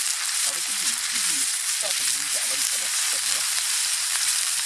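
Chopped peppers, onion, baby corn and chorizo frying in a pan on campfire embers: a steady, dense sizzle.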